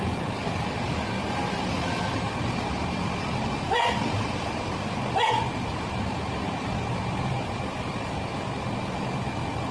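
A dog barks twice, two short barks about a second and a half apart, over the steady low hum of electric hair clippers at work.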